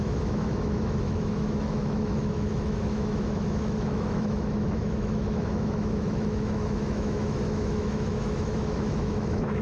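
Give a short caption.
2018 Sea-Doo RXP-X 300 personal watercraft's supercharged three-cylinder engine under way.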